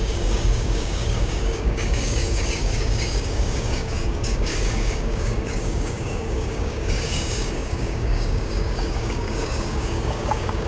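Freight train cars rolling past at steady speed: a continuous low rumble of steel wheels on the rails, with a scraping hiss from the wheels that swells now and then.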